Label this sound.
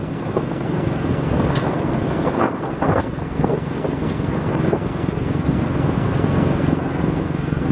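go-kart engine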